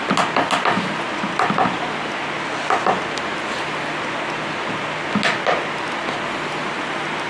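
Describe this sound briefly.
Keys on the keypad of a ShaoGe SMC4-4-16A16B offline CNC controller being pressed: short clicks, mostly in pairs and quick runs, coming at uneven intervals.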